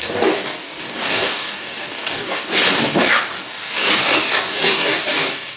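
Plastic stretch wrap and cardboard boxes rustling, crinkling and scraping in irregular bursts as a shrink-wrapped pallet is unpacked by hand. The loudest burst comes about two and a half seconds in, and the sound dies down near the end.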